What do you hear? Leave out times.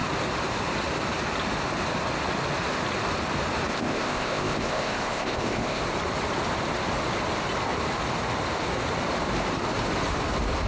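Heavy thunderstorm rain falling steadily, an even wash of downpour noise with a few small taps now and then.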